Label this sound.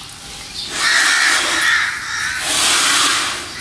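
crow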